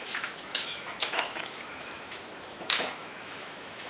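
Fresh basil leaves being torn by hand: faint rustling with a few soft, short crackles, the sharpest a little before the end.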